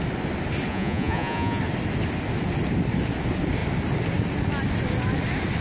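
Steady wind rumbling on the phone's microphone over the rush of ocean surf.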